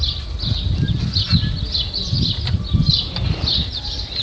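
Wind buffeting the microphone while riding a bicycle, with a quick run of short, high chirps throughout, about three or four a second.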